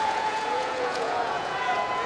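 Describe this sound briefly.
A large crowd of many voices calling out together in unison, their long held calls rising and falling over a general crowd hubbub.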